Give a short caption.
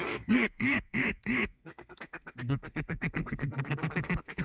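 Duck call blown close by.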